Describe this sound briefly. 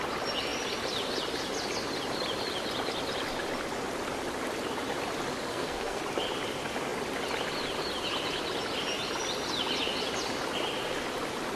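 Running stream.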